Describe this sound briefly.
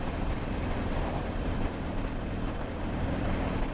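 Motorcycle engine running steadily at road speed, heard from on the bike, under heavy wind noise on the microphone.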